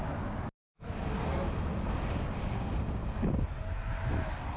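Wind rushing over the microphone of a camera on a moving bicycle, a steady low rumble, broken by a short dropout to silence just under a second in.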